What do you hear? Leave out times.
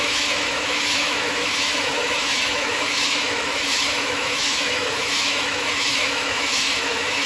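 Two-shaft automatic roll-cutting machine running.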